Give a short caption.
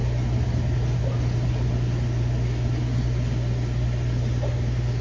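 Steady low mechanical hum under an even hiss, holding the same pitch and level throughout.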